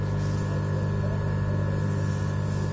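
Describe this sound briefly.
Steady low electrical hum made of several constant tones.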